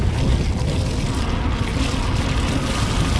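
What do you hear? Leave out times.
Wind buffeting the bicycle-mounted camera's microphone over the hiss of bicycle tyres on wet, slushy pavement, with road traffic passing.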